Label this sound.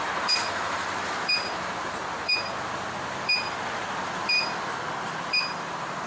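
alarm panel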